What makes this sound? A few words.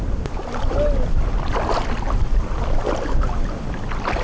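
wading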